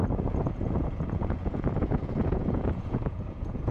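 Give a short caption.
Motorcycle riding at low speed over a rough dirt road, its engine running steadily under heavy wind buffeting on the microphone, with irregular knocks and rattles.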